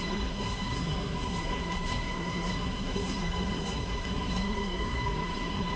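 Trading cards being slid one by one from the front to the back of a stack in gloved hands: faint soft ticks a little over half a second apart, over a steady electrical hum.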